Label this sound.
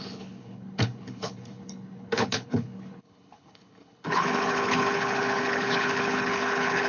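scroll saw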